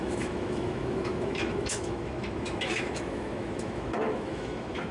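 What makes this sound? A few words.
hand tools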